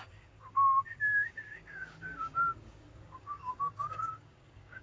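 A person whistling a tune, one pure note stepping and sliding up and down from about half a second in. A single sharp click comes just before it.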